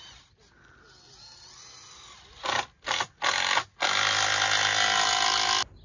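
Cordless drill working into the timber bracing of a bell tent frame: three short bursts, then a steady run of about two seconds that stops abruptly.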